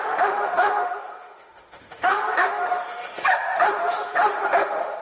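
Police German Shepherd barking repeatedly in quick clusters of two or three sharp barks, with a short pause about a second in, echoing off the hard walls of the corridor.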